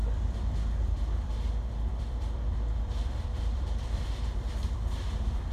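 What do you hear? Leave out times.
Cabin noise inside a moving Kowloon Motor Bus: a steady low engine and road rumble.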